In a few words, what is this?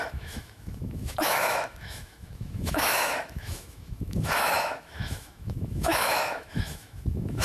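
breathing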